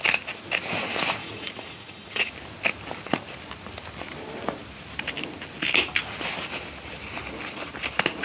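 Small scissors snipping the seam-allowance corners off a sewn fabric belt: a few faint, scattered snips, the loudest about six seconds in.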